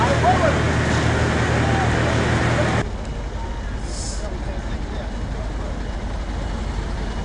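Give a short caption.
Fire-scene sound.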